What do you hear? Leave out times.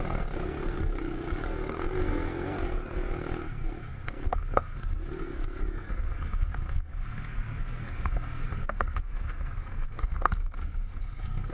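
Honda XR70 pit bike with an 88cc big-bore kit and race cam, its small single-cylinder four-stroke engine revving up and down hard under riding. The throttle is chopped briefly several times, and the bike rattles and knocks over bumps in the dirt.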